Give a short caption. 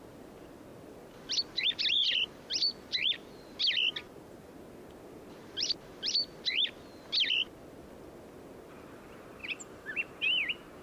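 Songbird calling in short runs of sharp, quickly sliding whistled notes.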